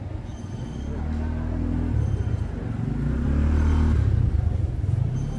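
Busy street-market ambience: crowd voices over a low, steady motor hum that grows louder toward the middle and then eases off.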